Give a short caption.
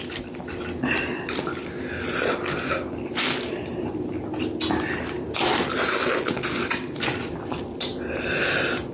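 Boiled crawfish being eaten up close: irregular chewing and crunching, with the shells cracked and peeled by hand in short clicks and bursts.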